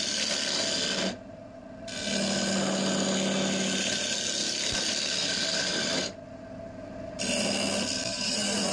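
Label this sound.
wood lathe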